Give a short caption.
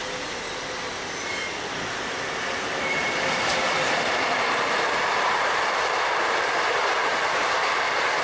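Locomotive-hauled passenger train of 25G coaches passing close.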